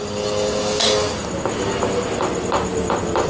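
Kitchen handling sounds while a raw beef steak is salted: a sharp clink of a spoon against a ceramic plate about half a second in. Then a quick run of light taps as a hand works the salt into the meat.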